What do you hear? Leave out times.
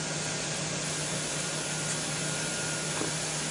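Steady low hum and hiss of room tone.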